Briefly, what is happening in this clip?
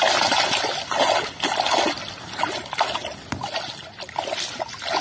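Water splashing and sloshing in irregular bursts.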